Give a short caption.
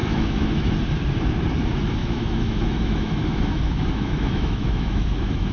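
Suzuki Raider FU150's single-cylinder engine running under way, its pitch rising and falling with throttle and gear changes, with wind noise on the microphone.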